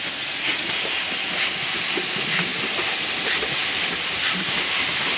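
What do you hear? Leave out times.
GWR 2-8-0 steam locomotive No. 2857 working a train.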